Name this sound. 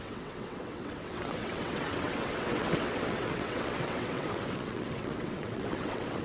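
wind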